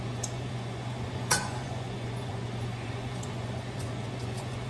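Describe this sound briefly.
A metal spoon clinks lightly against a stainless-steel frying pan a few times.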